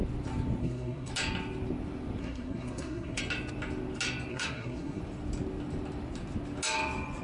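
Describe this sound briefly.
Metal clanks and knocks from hands working latches and panels on a semi-truck's front end.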